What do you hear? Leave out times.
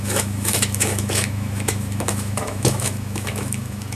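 Hands working at a taped cardboard box, trying to open it: irregular clicks, scratches and taps.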